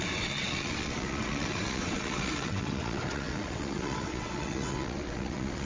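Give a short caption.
Steady road and engine rumble of a moving car heard from inside its cabin.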